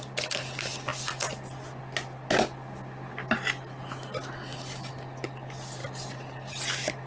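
Handling of a trading card in clear plastic sleeves and holders: scattered light clicks, taps and brief plastic rustles, with a longer rustle near the end. A faint steady low electrical hum runs underneath.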